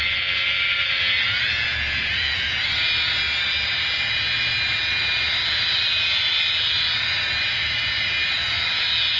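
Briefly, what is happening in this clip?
Electric rotary polisher (DeWalt) spinning an 8-inch Turbobuff foam compound pad while buffing compound on a painted panel: a steady, loud, high motor whine.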